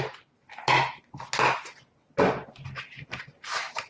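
Cardboard trading-card boxes and packaging handled by hand, making about five short scraping and rustling sounds roughly a second apart as a box is lifted and its lid is worked off.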